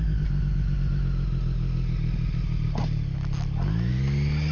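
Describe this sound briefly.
Honda CRF250L single-cylinder trail bike engine idling.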